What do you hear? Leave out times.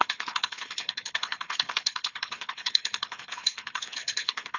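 Close-up eating sounds: chewing and mouth noises on dumplings and a spooned sweet drink, made of many small wet clicks.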